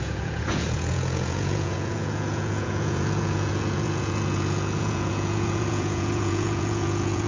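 Mahindra tractor's diesel engine pulling a trailer loaded with soil up a slight rise. It revs up under load about half a second in, then holds a steady, laboured note.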